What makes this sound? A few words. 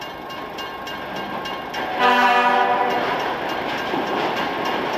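train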